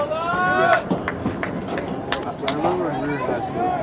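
Voices calling out across an outdoor soccer field: one long shouted call rising in pitch near the start, then several sharp knocks and another shorter call.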